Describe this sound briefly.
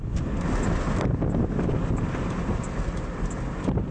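Wind rushing and buffeting over the microphone through an open car window while driving, with a few sharp knocks.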